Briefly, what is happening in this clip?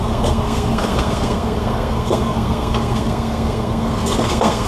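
Steady low hum of indoor store background, with scattered light clicks and knocks.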